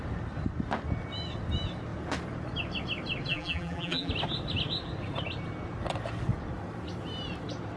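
Small songbirds chirping in short repeated phrases, with a quick run of notes near the middle. A few sharp clicks come through, over a low steady hum.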